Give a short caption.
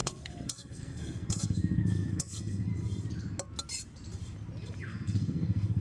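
A metal spatula stirring and scraping spice seeds around a dry metal wok, with several sharp clinks as it strikes the pan against a continuous scraping rattle.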